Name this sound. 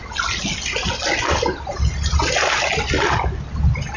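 river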